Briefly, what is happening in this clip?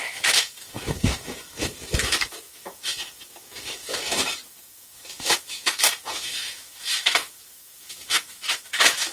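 Scissors snipping through bubble wrap, the plastic crinkling and rustling as it is cut and pulled back. It comes as an irregular run of crackles and clicks with short pauses, plus a few dull knocks from handling the box.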